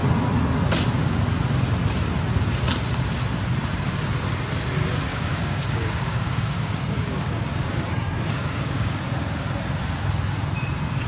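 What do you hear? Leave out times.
Steady low outdoor background rumble.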